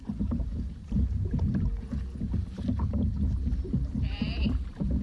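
Kayak paddling: water splashing and sloshing under a low, buffeting rumble of wind on an action-camera microphone, with a short high-pitched call about four seconds in.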